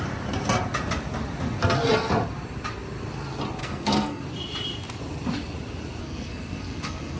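Busy street noise: a steady traffic rumble with sharp clicks and knocks scattered through it.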